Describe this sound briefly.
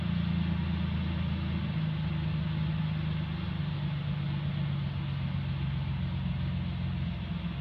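A 2002 Ford Explorer Sport Trac's 4.0-litre V6 idling steadily through an exhaust with the muffler and resonator cut off, giving a deep, unmuffled note.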